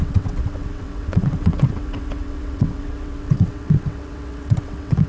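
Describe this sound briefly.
Sony VAIO laptop keyboard being typed on.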